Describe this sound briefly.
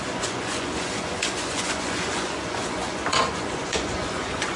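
A handful of short, sharp clicks and knocks over a steady low hiss, the last few as a wooden spoon works in a glazed clay cazuela of simmering mole.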